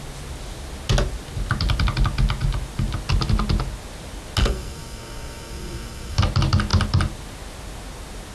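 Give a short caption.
Computer keyboard typing: a couple of single sharp key clicks and three quick runs of keystrokes separated by pauses.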